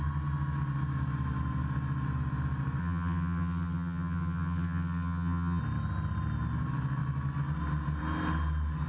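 Electric motors and propellers of a multirotor drone, heard from the camera it carries: a loud, steady buzzing hum whose pitch wavers briefly a little past the middle.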